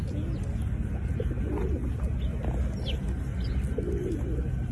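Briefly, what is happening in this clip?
Puppy making soft, low grumbling calls over and over while it is rubbed and mouths a hand, each call rising and falling in pitch.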